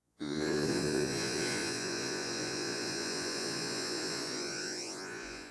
Sound effects > Objects / House appliances
SteamIron Steam Rumbling V01
A sustained mechanical rumble of a steam iron in operation. Ideal for machinery layers, background texture, or ambient beds.
rumble, appliance, machine, industrial, texture, ambience, steam